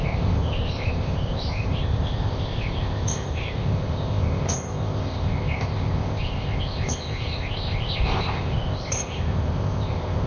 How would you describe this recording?
The birds in this area are particularly active from around 4:30 onward. I'm not normally up at this time, but I had a very late night so I decided to go out and record them. I don't think I ever realized just how loud the birds were in the early morning hours before I took this recording. The recording was made with a Tascam DR-100 Mkiii and a custom wind reduction system.